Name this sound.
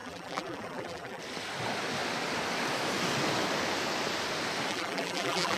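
sea waves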